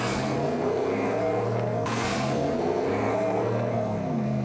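Ram 1500 pickup's engine revving under throttle, its pitch rising and falling, as the truck accelerates with wheels spinning on snow, over a steady hiss of spinning tyres and snow spray that eases after about two seconds.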